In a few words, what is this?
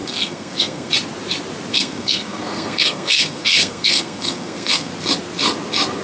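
safety razor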